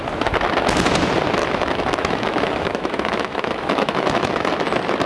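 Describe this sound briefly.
Aerial fireworks display.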